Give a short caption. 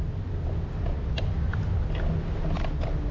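Steady low rumble of an electric scooter rolling along pavement, heard as wheel and wind noise on the camera's microphone.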